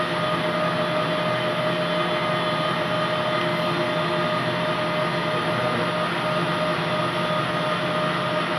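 Steady whirring drone of commercial kitchen ventilation, with a held mid-pitched hum running through it. A short light click near the end.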